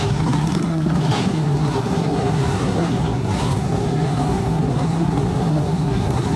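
Rock bouncer buggy's engine running hard and revving as it crawls over boulders, its revs rising and falling, with a few brief sharp noises near the start and around three and a half seconds in.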